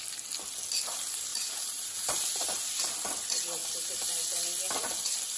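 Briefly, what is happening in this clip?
Chopped onions and green capsicum sizzling in hot oil in a kadhai, stirred with a flat metal spatula that scrapes and knocks against the pan again and again over a steady frying hiss.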